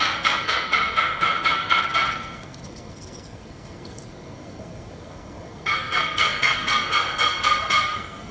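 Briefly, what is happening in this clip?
Hand scraper worked in quick back-and-forth strokes over the metal sealing face of a screw air compressor's oil separator tank, squealing in three bursts, cleaning off old gasket residue before the new separator element goes in.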